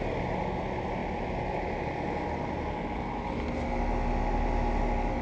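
A new Rheem Classic 2.5-ton air-conditioner condensing unit running: a steady hum of the compressor under the rush of the outdoor fan. A low steady tone joins about three and a half seconds in.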